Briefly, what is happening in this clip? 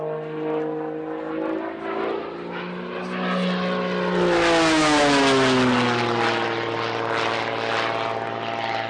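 Extra 330 aerobatic plane's piston engine and propeller passing overhead during aerobatics.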